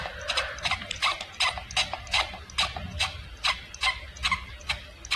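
Small glass perfume spray bottle pumped over and over: a quick run of faint clicks, about three or four a second.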